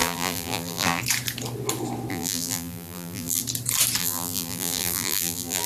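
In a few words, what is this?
packaging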